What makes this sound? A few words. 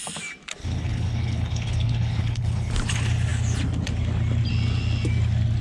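motor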